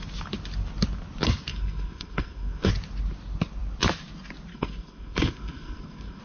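A blade chopping into firewood: four sharp strikes about a second and a quarter apart, with lighter clicks between them.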